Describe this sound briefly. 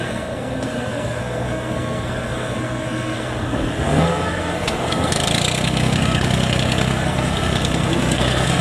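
Kubota combine harvester's diesel engine running steadily.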